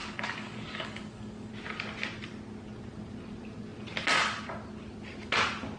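Plastic snack pouch crinkling and rustling in short bursts as it is picked up and handled, with soft rustles in the first couple of seconds and two loud crackles about four and five and a half seconds in.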